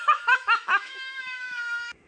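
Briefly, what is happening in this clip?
Cat meowing and yowling in several short calls, with a person's voice mixed in.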